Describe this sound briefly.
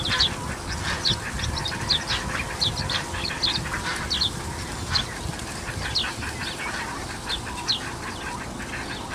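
Mallards calling.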